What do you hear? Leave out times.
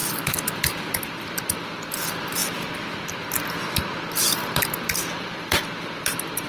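Computer keyboard being typed on: irregular key clicks in short runs.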